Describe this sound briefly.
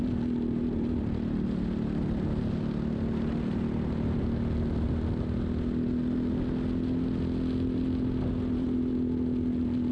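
Onboard sound of a Briggs & Stratton LO206 single-cylinder four-stroke kart engine running hard at high revs, its pitch holding nearly steady with slight dips and rises.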